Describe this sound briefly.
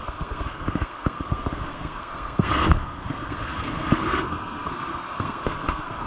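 Fast river water rushing over rocks in a shallow riffle, a steady hiss, with wind buffeting the microphone in gusts. A few brief thumps stand out.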